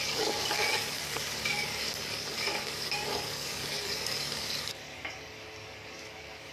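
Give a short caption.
Sliced onions sizzling as they fry in hot oil in a cooking pot, with scattered clicks of a spoon against the pot as they are stirred.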